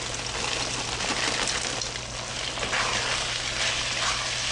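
Ground beef gravy with frozen corn, peas and carrots sizzling in a hot pan while a wooden spoon stirs it, with a few scrapes and clicks of the spoon against the pan.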